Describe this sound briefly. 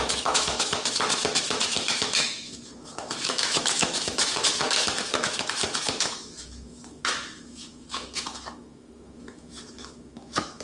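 A deck of Romance Angels oracle cards being shuffled by hand: two long runs of rapid papery clicks.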